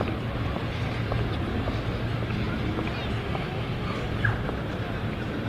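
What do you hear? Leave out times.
Street crowd noise: a babble of many distant voices over the steady low hum of vehicle engines.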